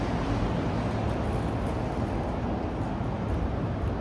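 Steady city street ambience: a low rumble of road traffic.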